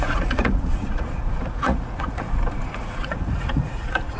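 Clicks and knocks from a small electric trolling motor's plastic-and-metal tilt bracket and shaft as the motor is swung by hand from lying flat to upright on its wooden mount. The sharpest knock comes about two seconds in, over a low steady rumble. The motor itself is not running.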